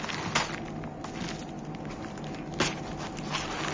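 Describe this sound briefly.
Bubble wrap and plastic packaging crinkling and rustling as an e-bike hub motor is lifted and turned over by hand, with a few sharp clicks and knocks.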